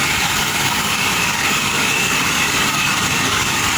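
Steam locomotive at a station platform, giving off a steady hiss of steam over a low rumble, with no exhaust beat.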